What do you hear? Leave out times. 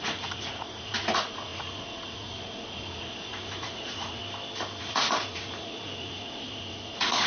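A cat batting at a plastic circular track toy, the ball and plastic parts clattering and clicking in scattered bursts.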